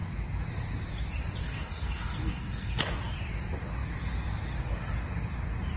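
A single sharp crack about two and a half seconds in, with a fainter click near the end, over a steady low rumble and faint high chirping of birds.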